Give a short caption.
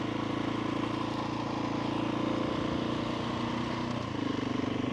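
Single-cylinder engine of a 2021 Husqvarna 701 Supermoto with a Wings aftermarket exhaust, running at a steady cruise while ridden on a dirt road.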